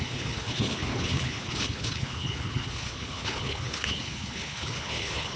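Steady low rumble of roadside traffic, with scattered light clicks and taps over it.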